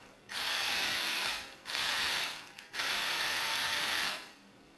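Motors and gear train of a remote-controlled LEGO Technic tracked vehicle running in three bursts, the last the longest.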